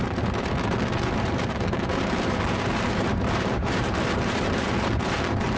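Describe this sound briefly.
Steady rush of wind over the microphone with the road noise of a moving car.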